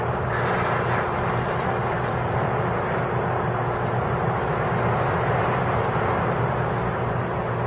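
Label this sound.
material handler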